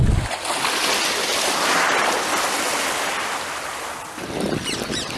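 Wind buffeting the microphone over rough sea, a heavy low rumble that cuts off abruptly about half a second in. What follows is a much quieter, even hiss of open-air ambience that slowly fades.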